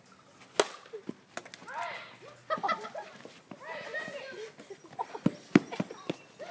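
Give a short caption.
Players' voices calling out and shouting in short bursts across an open yard during a wiffle ball game, with several sharp knocks scattered between them.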